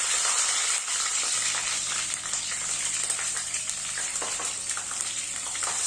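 Halved green chillies and julienned ginger sizzling in hot mustard oil with fenugreek seeds in a wok, a steady hiss with scattered pops. Near the end a silicone spatula starts stirring them.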